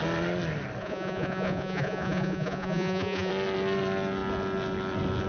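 Large 3D aerobatic RC model plane's engine and propeller, the throttle pumped up and down so the pitch wavers while the plane hangs nose-up in a hover. About three seconds in the pitch jumps up and holds steady at high throttle as it flies out.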